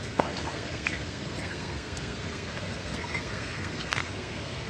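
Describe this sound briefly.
Steady rush of a waterfall.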